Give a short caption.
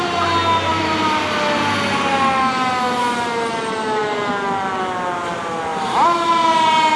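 Fire truck siren on a Pierce heavy rescue truck.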